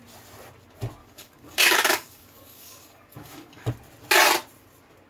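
Hand work on a foam fishing float: two short rasping strokes, each about a third of a second long, about two and a half seconds apart, each following a soft knock.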